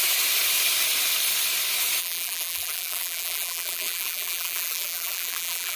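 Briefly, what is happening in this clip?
Cut bottle gourd pieces dropped into hot oil in a wok, sizzling.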